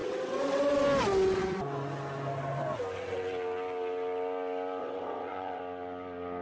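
A racing motorcycle passes at full speed, the loudest moment, its engine note dropping sharply as it goes by about a second in. Then a racing motorcycle engine screams at high revs, holding a near-steady high pitch as the bike sweeps through a bend.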